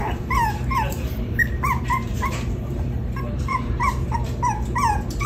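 Young poodle puppy whining in short, high whimpers, each dropping in pitch, two or three a second without a break.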